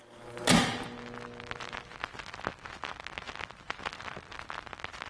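A single sharp click about half a second in, then faint, irregular crackling and popping.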